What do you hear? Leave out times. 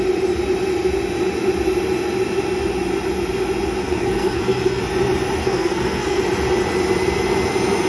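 Twin electric ducted fans of a Mibo A-10 model jet running on a first engine test.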